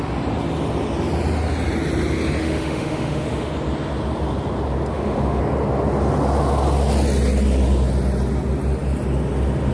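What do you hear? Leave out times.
Road traffic going by on the adjacent road, a steady rush of tyres and engines.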